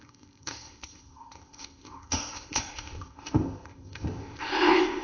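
Close-up mouth sounds of chewing soft food, with a metal spoon scraping and clinking against a ceramic bowl in scattered sharp clicks. A brief vocal noise from the eater about four and a half seconds in.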